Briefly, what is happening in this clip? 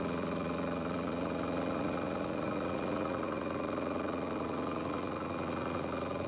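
Milling machine with a 1.5 kW synchronous motor and planetary gearbox running a T-slot cutter through a metal block, a steady machining sound of spindle and cutter at work.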